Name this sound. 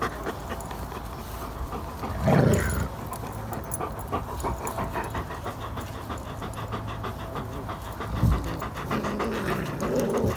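dog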